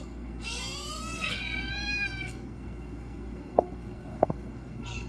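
A cat meowing: one drawn-out meow of about two seconds that rises in pitch and then holds. Two sharp clicks follow a second or two later.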